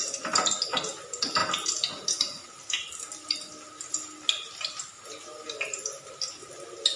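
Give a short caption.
A papad deep-frying in hot oil in a steel pan.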